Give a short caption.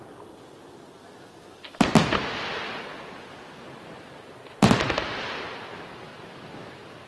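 Aerial fireworks going off.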